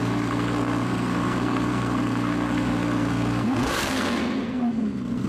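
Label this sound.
car exhaust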